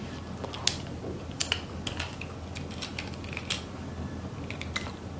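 Eyeglasses being taken off and handled close to the microphone: faint, irregular light clicks and taps, about a dozen, the sharpest about a second in.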